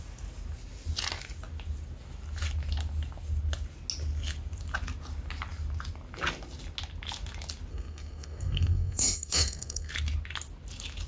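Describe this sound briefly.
Plastic piping bag being squeezed, crinkling as thick slime squishes out of its tip, with scattered small crackles.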